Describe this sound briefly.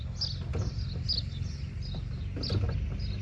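A small songbird chirping over and over in short falling notes, over a steady low rumble.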